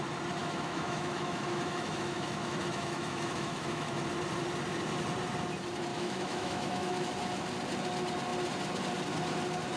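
Claas Jaguar 990 forage harvester, with its MAN V12 diesel, chopping standing corn and blowing silage into a trailer, mixed with the diesel engine of the Case IH tractor pulling the trailer alongside. The machinery runs at a loud, steady level with a held, even whine over the engine noise.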